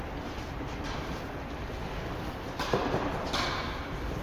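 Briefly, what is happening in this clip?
Tennis balls struck by rackets and bouncing on an indoor court during a doubles rally: a string of sharp pops at irregular intervals.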